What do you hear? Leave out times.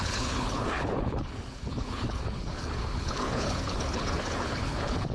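Steady wind rush on the microphone over the rumble and rattle of a mountain bike rolling fast down a dirt trail.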